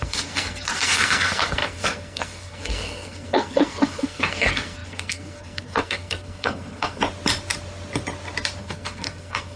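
Plastic LEGO pieces clicking and clattering as they are picked through and handled on a tabletop, with a brief rustle about half a second in and a run of quick light clicks in the second half.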